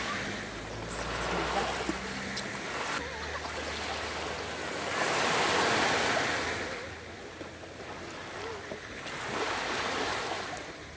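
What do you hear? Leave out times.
Small sea waves breaking and washing up a sandy shore.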